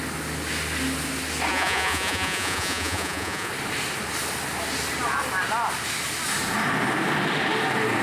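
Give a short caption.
Toyota Fortuner's diesel engine idling steadily.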